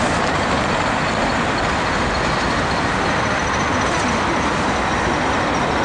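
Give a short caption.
Heritage passenger train, hauled by Metropolitan Railway electric locomotive No. 12 'Sarah Siddons', running along the track with a steady rumble that slowly fades as it moves away.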